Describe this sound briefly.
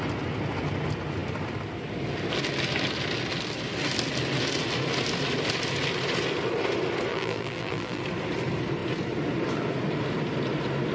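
Automatic drive-thru car wash heard from inside the car: a steady, loud rush of water and foam being sprayed over the windshield and body.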